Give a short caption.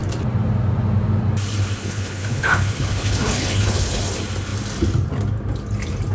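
A low steady hum with a few faint clicks.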